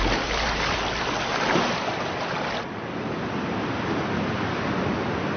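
Ocean surf breaking and hissing, with a heavy low surge at the very start. About two and a half seconds in, the sound changes abruptly to a softer, duller wash of surf and wind.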